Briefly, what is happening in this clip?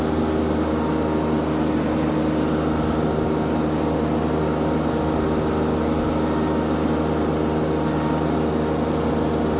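Mini skid steer's engine running steadily at working throttle.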